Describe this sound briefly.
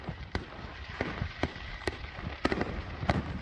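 Fireworks display: a dense, irregular string of aerial shell bangs and crackles.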